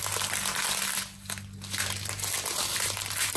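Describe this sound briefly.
Plastic crinkling as hands handle the plastic-covered diamond painting canvas.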